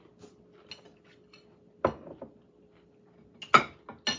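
A metal fork clinking and scraping against a salad bowl: a handful of separate sharp clinks, the loudest about three and a half seconds in.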